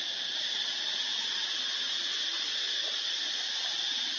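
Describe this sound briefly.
Very noisy chorus of cicadas: a continuous high, shrill drone that holds steady without a break.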